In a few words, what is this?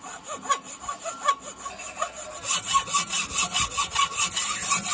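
sanding disc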